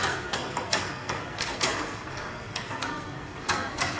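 A few irregular, sharp light clicks and taps of metal at a letter-bending machine, over a steady low hum.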